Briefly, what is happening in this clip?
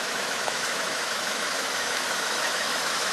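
Street ambience dominated by a motor vehicle's engine running steadily nearby.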